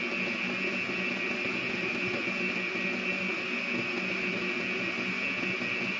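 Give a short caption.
Britânia BBP515 500-watt planetary stand mixer running under load, its flat beater kneading soft panettone dough in the glass bowl.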